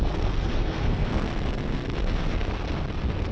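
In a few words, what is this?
burner flame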